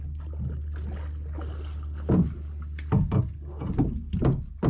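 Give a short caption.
Boat engine idling with a steady low hum.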